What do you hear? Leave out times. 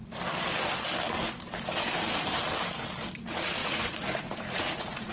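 Tissue paper crinkling and rustling in irregular bursts as hands rummage through a box of cosmetics, with a few sharp clicks of packaging knocking together.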